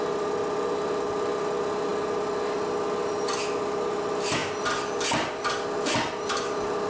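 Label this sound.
hammer blows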